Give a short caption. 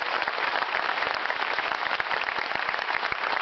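Audience applauding, many people clapping steadily.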